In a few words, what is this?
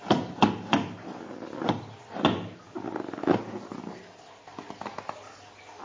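slime balloon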